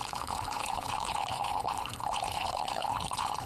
Sound effects > Objects / House appliances
Making Coffee from a Kurig Coffee Maker
Recording was near the front of the machine.
kitchen, squirt